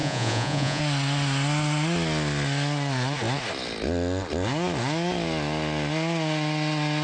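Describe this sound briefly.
Two-stroke chainsaw.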